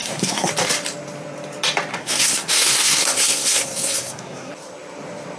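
Baking parchment paper crinkling and rustling as it is handled, with the loudest crackling between about one and a half and four seconds in.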